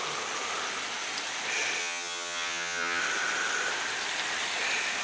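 Water spraying steadily onto a freshly laid bed of sugarcane mulch and young vegetable plants, a continuous even patter as the new no-dig bed is given its first soaking.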